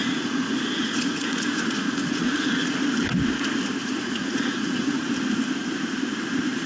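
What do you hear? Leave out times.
Steady rush of a shallow, rocky mountain stream flowing over stones.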